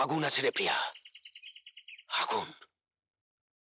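Mostly a man's voice speaking. Between two phrases there is about a second of rapid, evenly spaced high chirps, like a small bird's trill. The sound cuts to dead silence about three seconds in.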